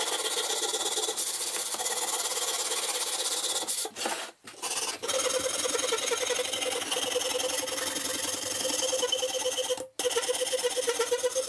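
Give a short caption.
Pine picture frames being hand-sanded with a sanding sponge, a scratchy rubbing.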